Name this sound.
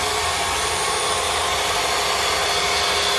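electric motor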